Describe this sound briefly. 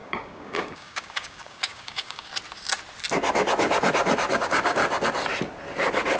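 A hand blade shaving the edge of a pine block in short, separate strokes.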